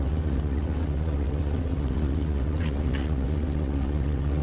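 Boat's outboard motor running at a steady speed under way, an even hum with no change in pitch.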